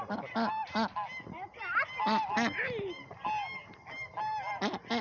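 Several white domestic ducks calling: a busy run of short, nasal, overlapping calls from more than one bird.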